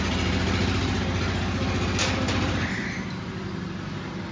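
An engine running steadily with a low, even hum that drops away about three seconds in; two sharp clicks come shortly before it fades.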